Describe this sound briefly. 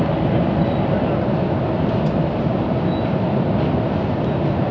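Passenger train of the Mitre line's Tigre branch running at speed, heard from inside the carriage: a steady, even running noise with no single event standing out.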